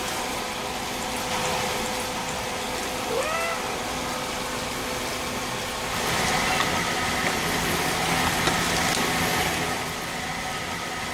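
Orange tabby kitten giving one short mew about three seconds in, over a steady background hiss, with a few light clicks later on.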